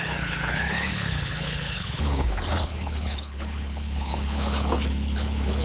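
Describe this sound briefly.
Adventure motorcycle's engine running on a rocky dirt trail, its pitch rising and falling with the throttle, with scattered clattering knocks.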